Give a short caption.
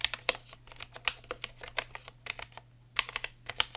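Fast, continuous typing on a vintage NMB RT8255C+ keyboard with Hi-Tek 725 black "space invader" switches made linear by removing their click-arms.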